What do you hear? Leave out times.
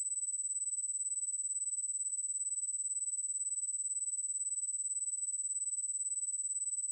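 A pure 7991 Hz sine-wave test tone, one steady high-pitched whistle held at constant level, used for checking speakers and headphones.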